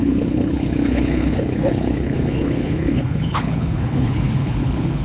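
Street traffic of motorcycle-sidecar tricycles and motorbikes, their small engines running in a steady low hum, with one sharp click about three and a half seconds in.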